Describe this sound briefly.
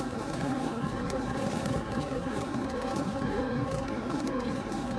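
Electric motor and propeller of a folding PopWing flying wing running in flight, heard through its onboard camera: a steady whine over wind hiss.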